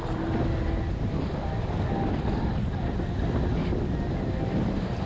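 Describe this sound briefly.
Wind buffeting the microphone of a camera on a moving bicycle, a steady low rumble.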